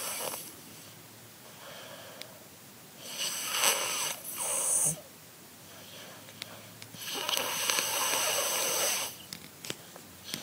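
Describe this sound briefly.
A young child snoring in his sleep.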